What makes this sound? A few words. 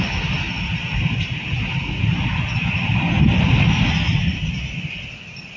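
wind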